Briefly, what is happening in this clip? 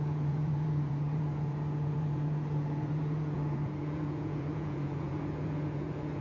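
Steady hum of a double-deck electric train's air conditioning and auxiliary equipment while it stands at the platform, a few steady tones held throughout.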